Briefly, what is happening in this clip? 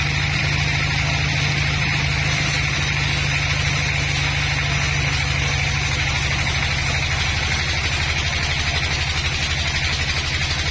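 Band sawmill running steadily while its band blade rips lengthwise through an old, dry log.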